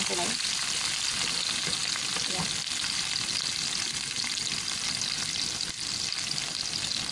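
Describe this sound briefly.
Sliced onions sizzling in hot oil in a nonstick frying pan, stirred with a metal slotted spatula. Over the steady sizzle.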